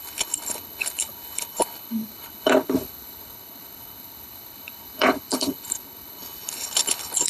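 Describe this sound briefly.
Irregular small sharp clicks and light knocks, a dozen or so, from plastic tatting shuttles and thread being handled while lace is tatted, with a few faint short rubs of thread being drawn tight.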